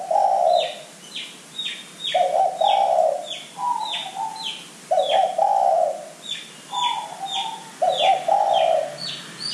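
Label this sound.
dove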